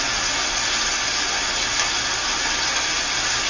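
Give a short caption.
Rain falling steadily: an even, unbroken hiss with no separate drops standing out.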